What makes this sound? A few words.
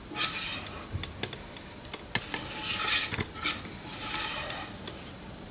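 whisk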